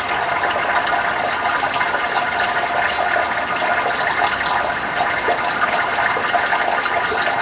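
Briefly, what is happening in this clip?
Rain falling steadily in a thunderstorm, an even, unbroken hiss.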